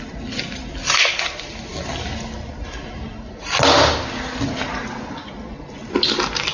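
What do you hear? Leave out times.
Kitchen scissors snipping through a sauce-coated cooked giant octopus tentacle: a few sharp cuts.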